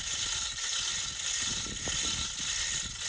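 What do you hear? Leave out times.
Manual chain hoist being worked hand over hand: the chain runs through the block with a steady, rhythmic clatter and ratcheting clicks as it hauls a hydrangea stump out under load.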